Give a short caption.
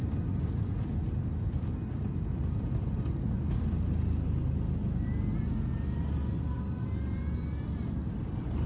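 Boeing 737 MAX 8's CFM LEAP-1B engines at takeoff thrust, with the rumble of the takeoff roll and climb-out heard from inside the cabin. The loud, steady low rumble carries through.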